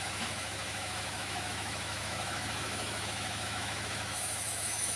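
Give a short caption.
Engine-driven bandsaw sawmill running steadily.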